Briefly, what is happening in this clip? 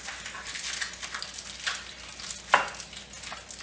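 Aluminium foil crinkling as hands fold and scrunch it tightly around a head of garlic.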